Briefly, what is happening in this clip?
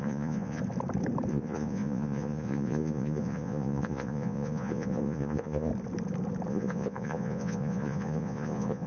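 Underwater sound picked up by a submerged camera in a fast current: a steady low rumble with many sharp clicks scattered throughout.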